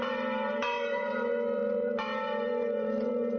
après le 31 décembre cronce 01/2004
Cronce, France